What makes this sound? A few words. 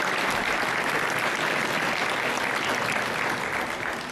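applause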